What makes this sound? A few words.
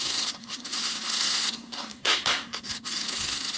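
sanding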